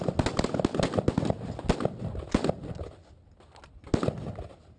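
Several AR-15 rifles on a firing line shooting controlled pairs: a ragged string of overlapping sharp shots for about three seconds, then a few more shots about four seconds in.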